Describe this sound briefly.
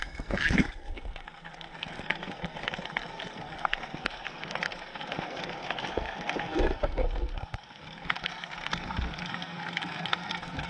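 Underwater ambience picked up through a submerged camera: a steady low hum with a few fixed tones and faint crackle.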